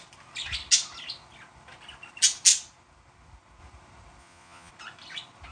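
Budgerigars chirping in short, sharp calls: a cluster about a second in, two loud chirps around the middle, and a few fainter ones near the end.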